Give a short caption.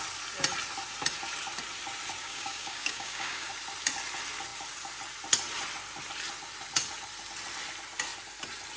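Food sizzling in a hot pan, a steady hiss.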